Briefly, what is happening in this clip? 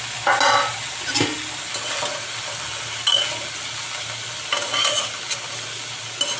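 Whole tomatoes sizzling faintly in oil in a kadhai while a spatula turns them, scraping and knocking against the pan now and then.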